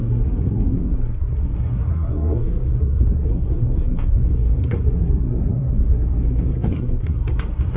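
Fishing boat's engine running with a steady low rumble, with a few sharp knocks on deck about four to five seconds in and again near the end, and faint voices.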